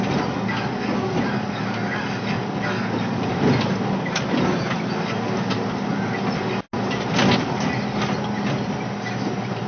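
Caterpillar 525B skidder's diesel engine running steadily under load as the machine drives, heard from the cab, with a few loud knocks and rattles from the machine. The sound cuts out completely for an instant about two-thirds of the way through.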